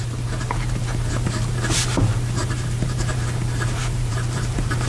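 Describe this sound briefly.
Fountain pen's fine steel nib scratching across lined paper as a sentence is written, with scattered small ticks as the nib touches down and lifts. Under it runs a steady low hum.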